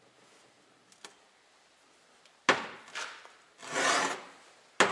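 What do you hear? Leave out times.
Heavy machined steel pins, turned from C45 bar, set down and rolled against each other on a workbench.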